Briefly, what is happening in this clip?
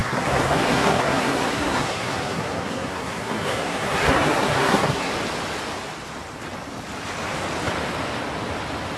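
Ocean surf: waves breaking and washing onto the shore, a steady rushing that swells and ebbs in slow surges, three of them stronger than the rest.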